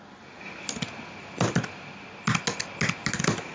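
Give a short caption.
Typing on a computer keyboard.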